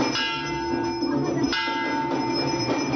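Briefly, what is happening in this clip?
Temple bells ringing continuously during puja.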